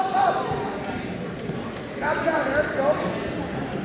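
People shouting across a gymnasium, twice, over the echoing room noise, with dull thuds of feet and bodies on the wrestling mat.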